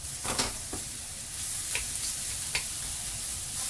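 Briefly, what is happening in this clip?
Pork, onion and mushrooms sizzling in a hot iron wok as a wooden spatula stirs them, scraping and knocking against the pan. The sizzle is a steady hiss, broken by frequent sharp clicks from the spatula.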